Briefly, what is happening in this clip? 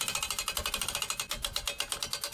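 A hand-crank gear winch being cranked to hoist a heavy kayak.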